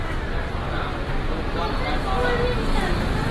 Sec., Dihua St., Datong Dist., Taipei City - walking in the Street
Traditional street, Traffic sound
Datong District, Taipei City, Taiwan